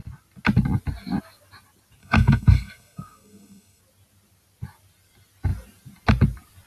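Handling noise near the microphone: a few clusters of sharp knocks and clicks with dull thuds, the loudest about two and a half seconds in.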